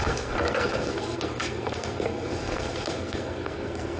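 Rustling and scattered small clicks as two dogs shift about in a plastic pet crate while a hand pets them, with a heavier bump right at the start.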